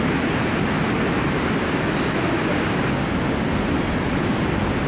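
Forest ambience: a steady background rush with faint, high-pitched chirps. A rapid, high trill runs from about a second in to about three seconds in.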